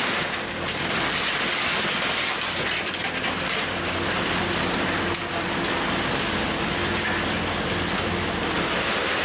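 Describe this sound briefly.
Rubble and concrete crackling and crashing down without a break as a Liebherr R960 long-front demolition excavator tears into a building, with the machine's diesel engine humming steadily underneath.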